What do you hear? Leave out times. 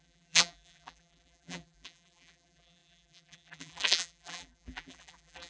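Thick jelly slime (Slime Obsidian's Galaxy Jelly) being pressed, folded and stretched by hand, giving sharp sticky pops and clicks as it pulls apart.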